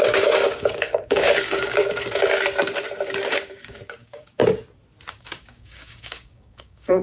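A clear jar of folded paper prompt slips being shaken, rattling densely for about four seconds with a brief break, then quiet paper crinkling and small clicks as one slip is picked out and unfolded.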